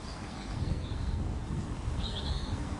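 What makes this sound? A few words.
birds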